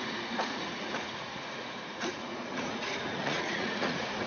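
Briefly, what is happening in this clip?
A Škoda-built electric locomotive and its passenger coaches rolling slowly past, the wheels clicking over rail joints and points.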